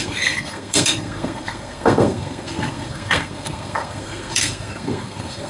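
Two metal spoons clicking and tapping against each other as a crumbly mixture is scooped off one spoon with the other: about five light clicks, roughly a second apart.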